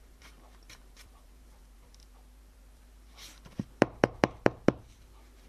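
A small brass block rapped sharply on a mat-covered workbench, about six quick knocks in a row, the first one softer. Before the knocks there are a few faint ticks.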